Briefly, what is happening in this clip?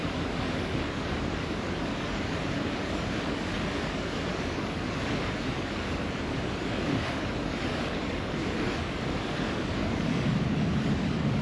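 A harbour ferry's wake churning and splashing behind the stern, over the steady low rumble of its engines, with wind.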